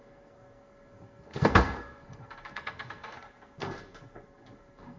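Rummaging in an open refrigerator: a loud knock about one and a half seconds in, then a run of quick light clicks and rattles, and another knock near four seconds, over a faint steady hum.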